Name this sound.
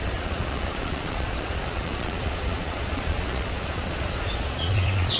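bird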